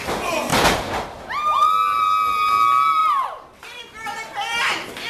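A single loud thud of an impact in a wrestling ring about a second in, then a spectator's long, high-pitched yell held for about two seconds that drops in pitch as it ends, followed by scattered crowd voices.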